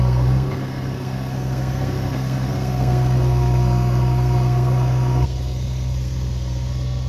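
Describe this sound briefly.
JCB 3DX Eco Xpert backhoe loader's diesel engine running steadily with a low drone.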